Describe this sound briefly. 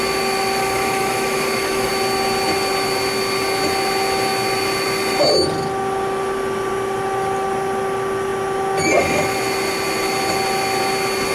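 Mazak Multiplex 4200 CNC lathe running a machining cycle: a steady machine hum and whine with a higher whine that switches on and off in long stretches.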